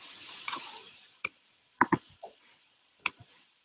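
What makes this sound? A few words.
computer mouse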